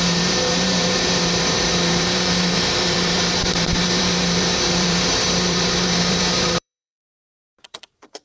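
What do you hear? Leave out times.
DMG Mori NTX 1000 CNC mill-turn centre cutting under flood coolant.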